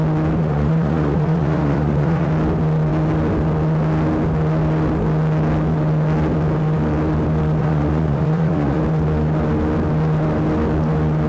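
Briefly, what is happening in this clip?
Dumas Donzi Z65 RC model speedboat under way, its motor running loud and steady at one constant pitch close to the onboard camera. The rush of the hull and wake over the water lies underneath.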